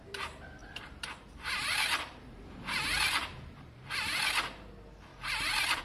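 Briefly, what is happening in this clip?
A freshly rebuilt 125cc Lexmoto Diablo scooter engine, with no exhaust fitted, being cranked on its electric starter. It turns over slowly.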